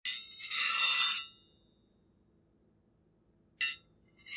Sound effects > Objects / House appliances
silverware knife light sword shing sounds Heaven feel 10192025
raw recording of silverware knives slide against each other. Create this movie quality sword slide sound.